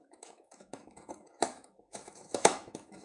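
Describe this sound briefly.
Cardboard headset box being handled and its seal sticker broken open: irregular scrapes, taps and clicks.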